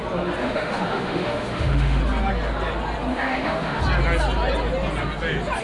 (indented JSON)
{
  "title": "拱天宮, 苗栗縣通霄鎮 - people crowded in the alley",
  "date": "2017-03-09 13:20:00",
  "description": "In the temple, people crowded in the alley",
  "latitude": "24.57",
  "longitude": "120.71",
  "altitude": "7",
  "timezone": "Asia/Taipei"
}